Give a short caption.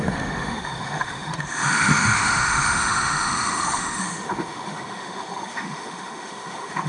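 Scuba diver breathing through a regulator, heard through the camera's underwater housing.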